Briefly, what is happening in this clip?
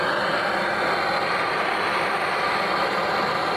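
Canister-mounted gas blowtorch burning with a steady, loud hiss.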